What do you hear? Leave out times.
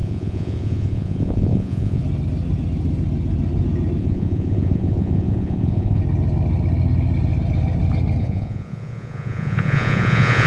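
Oldsmobile Cutlass engine idling with a steady low hum that grows slightly louder.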